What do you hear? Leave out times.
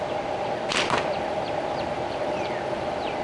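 A single slingshot shot from a Red Scorpion slingshot: a sharp snap as the bands release.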